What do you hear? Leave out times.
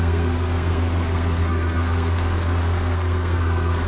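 Heavy diesel farm machinery running steadily with a deep drone.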